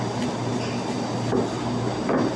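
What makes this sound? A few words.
cutting board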